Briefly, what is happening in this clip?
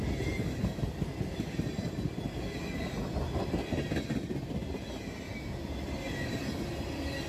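CSX freight train rolling past at close range: a steady rumble of railcars on the rails, with wheels clattering over rail joints and faint, intermittent wheel squeal.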